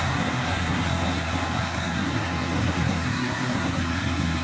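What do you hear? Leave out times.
Sonalika tractor's diesel engine running steadily under load, driving a rotavator that churns through dry soil.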